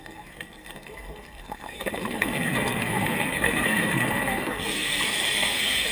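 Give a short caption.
Scuba diver breathing through a regulator underwater.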